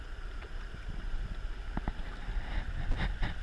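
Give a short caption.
Shallow, stony river running with a steady rush, with scattered knocks from handling.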